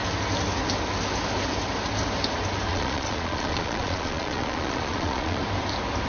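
Cornflour-coated potato pieces frying in hot oil in a frying pan: a steady sizzle with scattered small pops.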